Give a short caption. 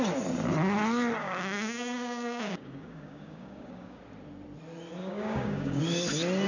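Rally car engine revving hard.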